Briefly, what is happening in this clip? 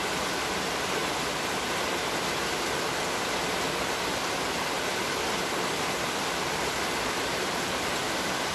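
Heavy rain pouring down steadily, a dense, unbroken hiss of a downpour.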